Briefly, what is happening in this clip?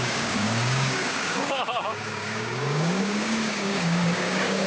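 Nissan Patrol 4x4's engine revving hard in a deep mud pit: a few quick rises and falls in revs.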